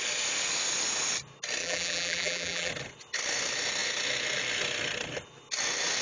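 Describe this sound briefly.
Bowl gouge cutting into spalted beech spinning on a wood lathe, hollowing the inside of a bowl: a loud hissing, tearing cut.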